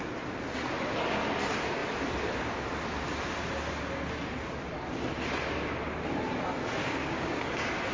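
Indoor ice-rink ambience during a hockey game: a steady hiss of skating and arena noise over a low hum, with faint distant voices and a few sharp knocks of sticks or puck.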